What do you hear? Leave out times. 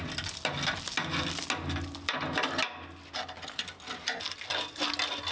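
A string of sharp metal clicks, knocks and scrapes from hand tools working on a rusty steel step bracket under a school bus's rear bumper.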